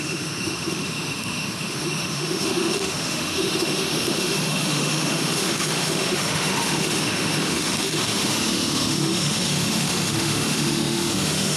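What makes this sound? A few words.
engine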